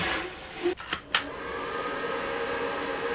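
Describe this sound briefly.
A few sharp knocks.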